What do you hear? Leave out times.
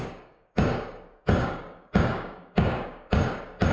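A 16-ounce claw hammer striking a steel bearing punch tool about a dozen times, driving a new wheel bearing into a Polaris RZR bearing carrier.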